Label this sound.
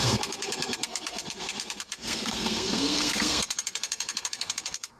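hand tool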